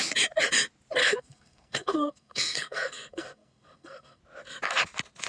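A woman sobbing: gasping, wheezy breaths, sniffles and short whimpers in irregular bursts, with a quieter moment about three and a half seconds in.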